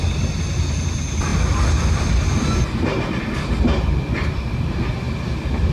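Passenger train carriage running along the track, heard at the window: a steady low rumble with a few sharp wheel clicks over the rails in the second half. A thin high whine stops about halfway through.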